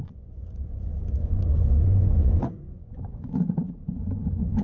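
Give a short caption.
Cordless power tool running a starter mounting bolt in through an extension.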